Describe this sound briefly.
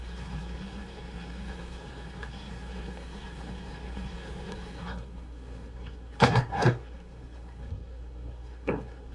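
Tomato sauce with eggs sizzling steadily in a frying pan on a gas stove.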